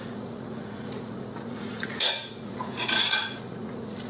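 A metal spoon clinking against a glass mixing bowl about two seconds in, then a longer scraping clatter about a second later as the spoon is set down in the bowl.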